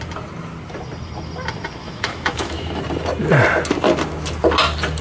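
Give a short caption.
Scattered light clicks and taps as a Honda lawnmower carburetor and its linkage are handled and fitted onto the engine's intake studs.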